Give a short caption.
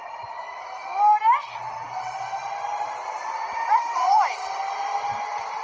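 Yellow NS double-deck electric train pulling out of the platform and gathering speed, its drive giving a whine that rises slowly in pitch.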